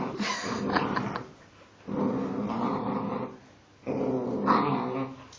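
Boxer puppy growling in play, in three bouts of a second or so each with short pauses between them.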